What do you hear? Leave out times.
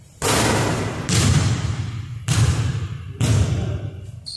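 Basketball bouncing again and again on a hardwood gym floor, each hit echoing through the large empty gym.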